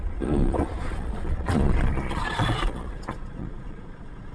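Car on a snowy road crashing off to the side: a loud thud of impact about one and a half seconds in, followed by two smaller knocks, over the steady rumble of the car in motion.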